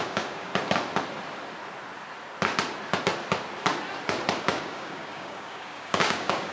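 Aerial firework shells bursting in three quick volleys of sharp bangs: one at the start, one about two and a half seconds in, and one near the end.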